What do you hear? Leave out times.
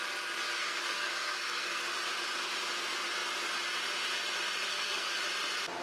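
Maple sap pouring out of a cloth filter sock and splashing onto a mesh screen in a stainless steel tank: a steady, even rushing splash.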